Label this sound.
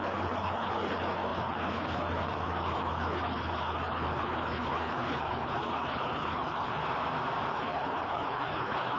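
rain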